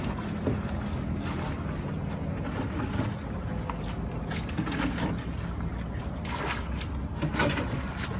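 Water splashing and sloshing as a small metal boat is bailed and washed by hand, with a few light knocks against the hull over a steady low background rumble.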